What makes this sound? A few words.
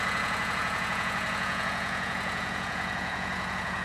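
motorcycle engine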